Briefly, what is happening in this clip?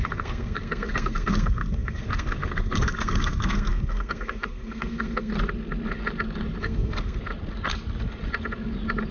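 A bicycle being ridden, heard from the bike: a steady rumble of tyres and wind on the microphone, with frequent small rattles and clicks from the frame and fittings.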